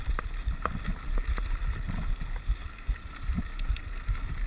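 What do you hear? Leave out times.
Rigid 29er mountain bike riding fast on a gravel road: rumble and rattle of the tyres over gravel, with wind on the microphone.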